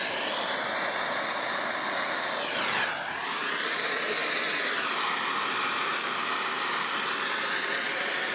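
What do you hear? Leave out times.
Plumber's gas torch burning with a steady rushing hiss while heating a copper pipe joint into a brass elbow to sweat solder.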